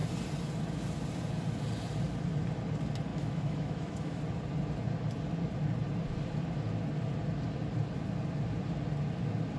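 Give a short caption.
Steady low hum of background rumble, with scattered light clicks from a wristwatch being handled in gloved hands.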